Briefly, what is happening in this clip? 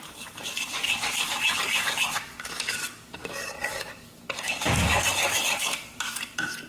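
Metal spoon stirring and scraping thick cheese-bread batter in a glass bowl.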